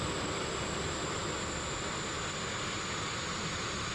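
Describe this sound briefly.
A No. 850 sandblasting nozzle with a half-inch bore blasting abrasive against a narrowboat's steel hull to strip the old blacking.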